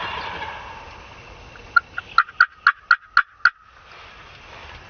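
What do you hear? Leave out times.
Wild turkey toms gobbling loudly and close by.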